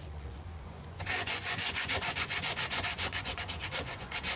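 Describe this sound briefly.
Hand sanding of a car's painted front fender: sandpaper on a hand-held pad rubbed in quick back-and-forth strokes over the panel, in four bouts with short pauses between.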